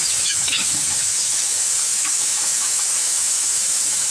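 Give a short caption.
Curry paste sizzling in hot oil in a metal wok, with a metal ladle stirring and scraping the pan.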